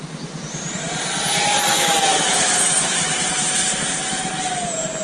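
Twin 64 mm electric ducted fans of a Freewing F-14 Tomcat model jet whining as the jet flies past: the whine swells to its loudest about one and a half to two and a half seconds in, then drops in pitch and fades as the jet goes by.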